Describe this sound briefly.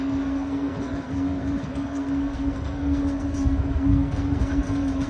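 Large motor yacht's machinery running while docking: a steady hum over an uneven low rumble.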